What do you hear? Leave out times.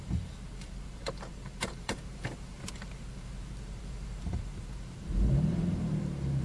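Volkswagen Polo GTI's turbocharged four-cylinder petrol engine heard from inside the cabin, idling with a few sharp clicks.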